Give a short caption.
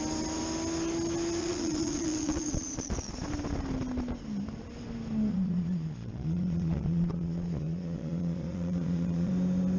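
Racing motorcycle engine heard from an onboard camera at speed.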